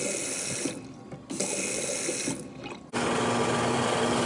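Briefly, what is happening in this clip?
Water from a pull-down kitchen faucet running into a stainless steel sink. It starts and stops abruptly several times, after a few clicks and knocks of handling. The last and longest run has a low steady hum under it.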